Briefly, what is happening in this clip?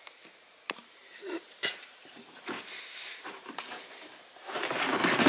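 Spun-dry laundry being pulled by hand out of a front-loading washing machine's drum: irregular rustling and swishing of fabric.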